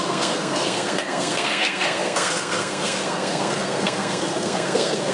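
Stir-frying in a wok: pork slices, greens and an egg sizzling in hot oil, with the metal wok spatula clanking and scraping against the pan several times.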